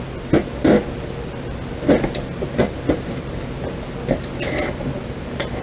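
Scissors and hands working at a cardboard box, cutting packing tape and cardboard: a string of irregular short scrapes, snips and clicks.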